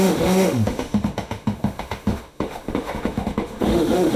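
Hand-held stick blender pulsed in soap batter of oils and lye: a motor whine for about a second that winds down, stirring noise, then a second burst from about three and a half seconds in that also winds down. The batter is being blended toward a light trace.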